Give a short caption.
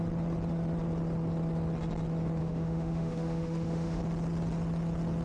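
Benelli 600i motorcycle's inline-four engine running at steady cruising speed, a constant-pitched drone with wind rush over the microphone.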